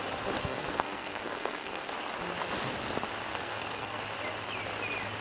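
Steady rain falling on the surface of a pond, an even patter of drops on water.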